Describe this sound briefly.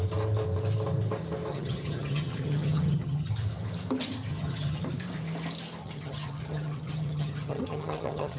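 Peanuts in boiling coconut-milk water being stirred in a wok with a plastic spatula: sloshing and bubbling liquid.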